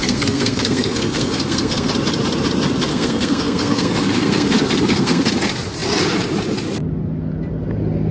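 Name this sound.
truck engine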